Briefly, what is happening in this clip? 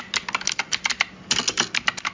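K28 backlit mechanical gaming keyboard being typed on.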